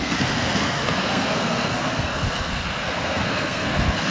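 Small waves breaking on a sandy beach, a steady wash of surf, with wind buffeting the microphone in a low, fluttering rumble.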